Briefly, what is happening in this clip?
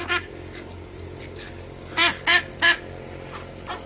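A flock of domestic ducks quacking: scattered short quacks.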